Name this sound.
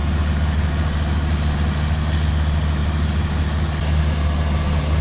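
boat engine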